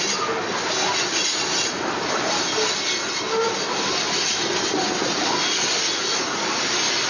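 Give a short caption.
CSX coal hopper cars of a freight train rolling past close by: a steady rolling rumble and hiss of steel wheels on rail, with brief scattered wheel squeals.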